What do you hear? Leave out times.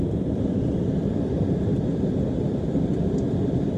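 Steady cabin noise of a jet airliner climbing after takeoff: a loud, even rush of engine and airflow, with a faint high whine above it.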